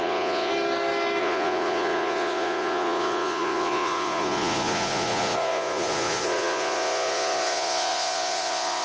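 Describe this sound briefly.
Union Pacific diesel locomotive horn sounding a chord of several tones as the coal train approaches.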